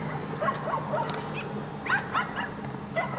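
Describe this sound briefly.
Many dogs in stacked wire kennel cages barking at once: short barks overlapping without a break, over a steady low hum.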